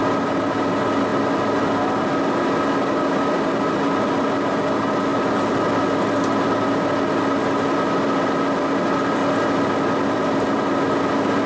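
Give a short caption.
Steady cabin noise inside an Embraer E175 jet in flight: the drone of its GE CF34-8E turbofan engines and the rush of air, with a constant hum of several tones.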